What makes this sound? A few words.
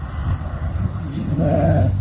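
sheep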